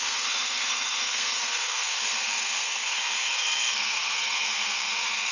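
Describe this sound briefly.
Bosch router motor running freely with no bit in the collet, a steady high-pitched whine and hiss that holds at an even speed.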